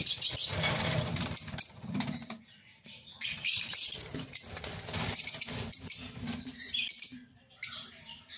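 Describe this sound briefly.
A colony of lovebirds chattering and squeaking in repeated high-pitched bursts, with brief lulls, along with wing flutters and scattered knocks and rustles.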